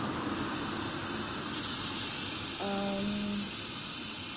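Steady hissing background noise with a brief low hum about two and a half seconds in.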